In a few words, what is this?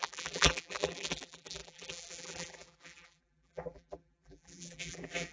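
plastic wrapper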